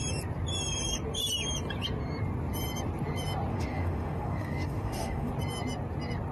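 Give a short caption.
Common kestrel chicks calling while being hand-fed.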